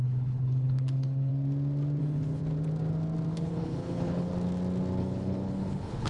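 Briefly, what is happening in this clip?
Sports car engine heard from inside a following car's cabin, climbing in pitch as it accelerates and dropping back as it shifts or lifts off, several times over. Rain and wet tyres hiss underneath.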